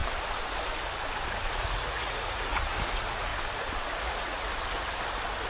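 Shallow river running over a stony riffle, with a steady high insect drone and faint regular chirps from the streamside grass. A low bump sounds just after the start.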